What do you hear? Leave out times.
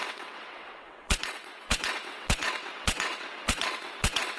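Ruger PC Carbine 9mm semi-automatic rifle fired repeatedly through a 30-round magazine, each shot with a ringing echo.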